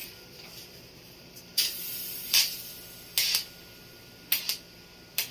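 Electric arc welding on the bracket under a stainless steel grill: about six short hissing bursts of arc, each a fraction of a second, as the welder tacks the joint, over a steady low hum.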